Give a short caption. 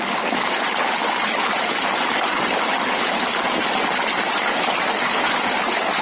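Water gushing from an inflow pipe and splashing into a concrete trout pond, a steady rush of falling water.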